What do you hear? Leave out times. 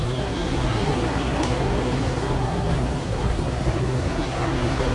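Steady low drone of a large ship's engines.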